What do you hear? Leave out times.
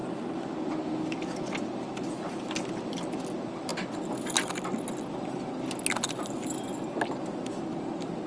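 Pages of a paperback workbook flipped and handled on a desk.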